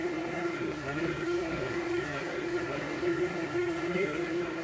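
Head-machining spindle turning a multi-step cutter as it feeds slowly down over a valve guide into a cast iron cylinder head, cutting the valve spring seat and the seal boss in one pass. A steady, even tone with a light hiss under it.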